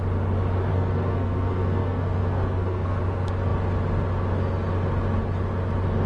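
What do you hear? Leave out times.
Steady low drone of a 2013 Scion FR-S's flat-four boxer engine through an SRT header-back exhaust, heard inside the closed cabin while cruising at about 3,000 rpm, over tyre and road noise.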